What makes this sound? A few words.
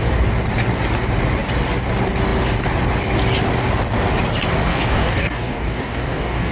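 cricket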